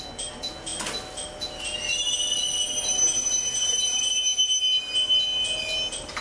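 Series E721-500 electric train braking to a stop, its brakes and wheels giving a loud, steady high-pitched squeal from about two seconds in. The squeal cuts off just after six seconds as the train halts.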